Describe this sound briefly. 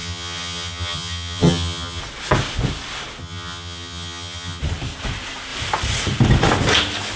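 Scattered knocks and bumps with rustling and rubbing as a person in a disposable protective coverall clambers up in a cramped utility closet, bracing against the water heater and pushing up into the attic hatch.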